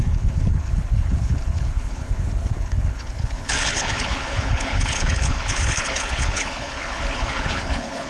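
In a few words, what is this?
garden hose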